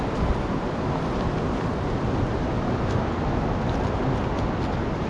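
Wind rushing steadily through forest trees.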